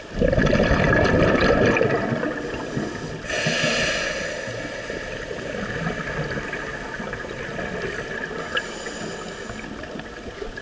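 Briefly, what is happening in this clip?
Scuba diver breathing through a regulator underwater.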